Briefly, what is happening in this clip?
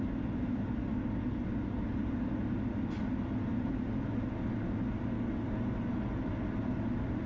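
Steady road and engine noise of a vehicle driving on a highway.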